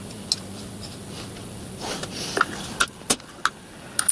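A handful of sharp metallic clicks and clinks from steel letter punches being picked up and set down on the steel vise, most of them bunched in the second half.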